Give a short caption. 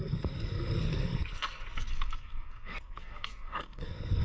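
A scuba diver breathing through a regulator, heard underwater.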